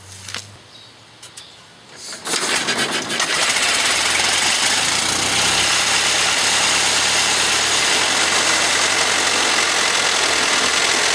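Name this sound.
car engine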